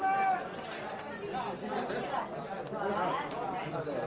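Several men's voices talking and calling out over one another, with one louder call right at the start.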